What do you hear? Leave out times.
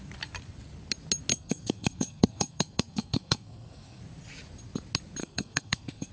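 Hammer tapping a wooden stick of a scissor bird trap into the ground.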